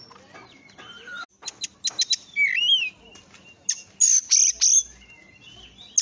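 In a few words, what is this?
magpie-robin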